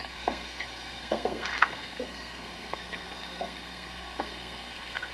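Scattered light knocks and clicks of gear being handled in a small boat, busiest about one to one and a half seconds in.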